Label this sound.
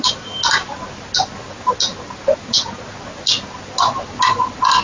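computer mouse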